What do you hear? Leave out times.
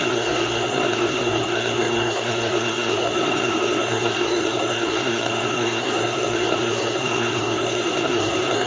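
Parkside PKA 20-LI A1 cordless 20 V compressor running steadily under load as it pumps up a car tyre, an even mechanical hum with a steady high tone over it. The tyre pressure is climbing from about 1.5 bar toward the 2.5 bar shut-off.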